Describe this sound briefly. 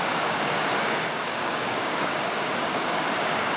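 Steady, even rushing hiss of an outdoor nature ambience, with no gusts, swells or distinct events.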